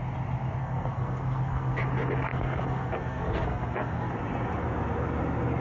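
A car engine running with a steady low hum, which softens after about three seconds. A few light clicks fall around the middle.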